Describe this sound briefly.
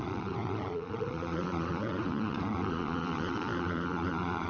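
Town-square traffic noise.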